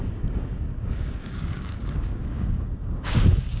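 Wind buffeting the microphone, a fluttering low rumble, with a short brushing noise about three seconds in.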